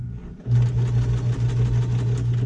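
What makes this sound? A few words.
sewing machine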